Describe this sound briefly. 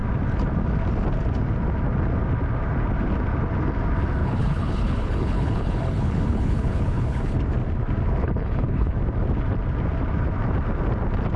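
Wind noise buffeting the microphone of a camera on a road bike ridden at racing speed, around 25 mph.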